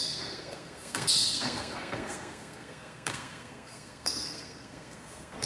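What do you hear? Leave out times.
A basketball bouncing on a hardwood gym floor.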